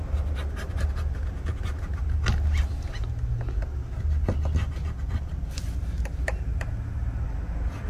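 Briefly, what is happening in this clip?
Plastic spudger rubbing and scraping along adhesive strips on a phone's frame, pressing them down, with scattered light clicks.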